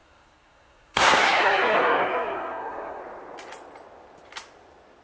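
A single rifle shot from a lever-action rifle, sharp and loud, about half a second in, followed by a long rolling echo that fades over about three seconds. Two faint clicks come near the end.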